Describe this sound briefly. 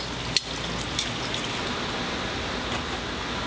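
Tempura-battered green tomato slices deep-frying in fryer baskets of hot oil, sizzling with many small crackling pops over a steady low hum.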